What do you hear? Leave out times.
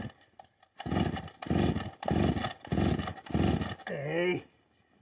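Vintage Stihl 045 AV two-stroke chainsaw being pull-started: about ten quick pulls of the recoil starter, each a short burst of the engine being spun over, in two runs with a pause between. It does not catch, and the last pull ends in a falling whir.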